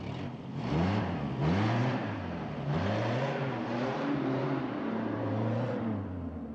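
Car engine revving hard as the car pulls away, its pitch climbing and dropping back three times in quick succession, then held high for a few seconds before fading as it moves off.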